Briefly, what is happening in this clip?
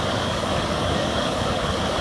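Water pouring over a river weir: a steady, even rushing.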